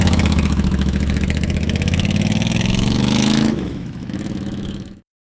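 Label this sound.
motorcycle engine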